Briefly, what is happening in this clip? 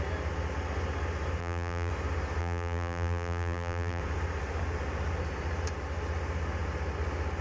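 The Nexter Caesar 8x8 self-propelled howitzer's truck engine idling with a steady, deep drone.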